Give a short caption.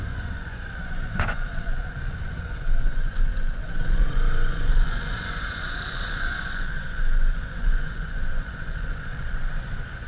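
KTM Duke 125's single-cylinder four-stroke engine running at low town speed, with wind and road noise on the microphone.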